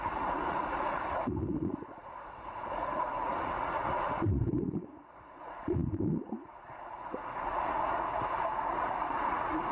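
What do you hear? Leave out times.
Muffled rushing and gurgling of pool water heard through a camera held underwater, with swimmers' kicks churning the water. The sound surges and falls away several times.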